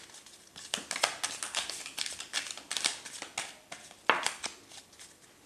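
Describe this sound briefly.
Deck of oracle cards shuffled by hand.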